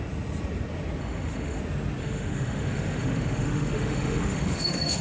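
Busy street traffic with a large vehicle passing close, its low rumble slowly growing louder, and a brief high tone near the end.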